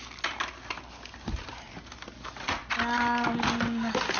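Scattered light clicks and taps of a child handling cardboard toy packaging, then about three seconds in a child's voice holds one steady hummed note for about a second.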